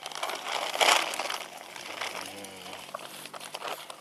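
Plastic rice bag crinkling and rustling as it is handled, with one loud crinkle about a second in.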